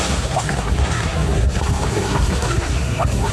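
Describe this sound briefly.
Koi crowding and gulping at the surface of a pond, making a steady scatter of small watery plops and slurps.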